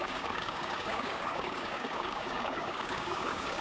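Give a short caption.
Small hill stream splashing steadily over rocks, with a plastic water bottle held in the flow to fill it.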